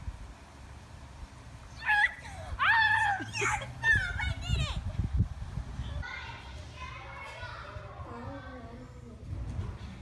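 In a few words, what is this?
child voice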